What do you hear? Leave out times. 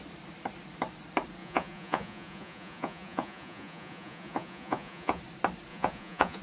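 Hammer striking a steel chisel to cut into a round wooden log.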